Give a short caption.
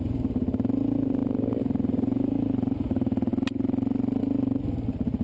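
Dirt bike engine running under load on a rough trail, heard close up from a helmet camera.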